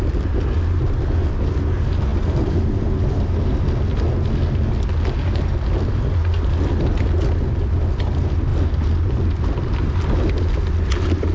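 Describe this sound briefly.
Steady, loud wind rumble on the camera microphone of a bicycle being raced. Scattered clicks and knocks run through it.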